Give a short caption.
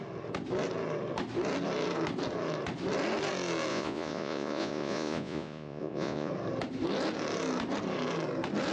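Muscle-car engines held on a two-step launch limiter, revving hard against the limiter with rapid popping and banging from the exhaust.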